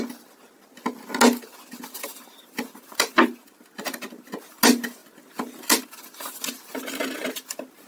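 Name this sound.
cordless drill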